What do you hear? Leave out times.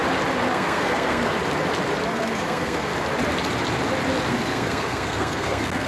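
Heavy rain pouring steadily onto a wet street, a continuous hiss, with faint voices in the background.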